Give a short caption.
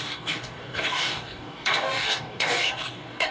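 Stainless steel spatula scraping across the steel top of a Blackstone 36-inch griddle, spreading a pool of oil: a series of about six short scrapes, a couple of them starting with a sharp click of the blade on the plate.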